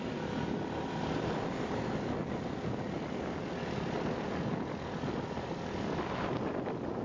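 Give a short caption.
Motorbike engine running steadily as it is ridden along the road, with wind noise on the microphone.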